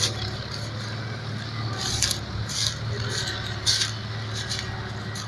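Tractor diesel engine running steadily at low revs while towing a loaded sugarcane trolley, with a few short crackles and rattles over it.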